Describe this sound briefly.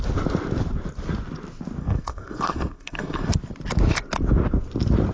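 Boots crunching through deep snow in a steady run of footsteps.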